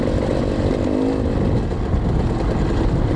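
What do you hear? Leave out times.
KTM 250 EXC-F dirt bike's single-cylinder four-stroke engine under riding load, its pitch climbing and dropping repeatedly as the throttle is opened and gears change.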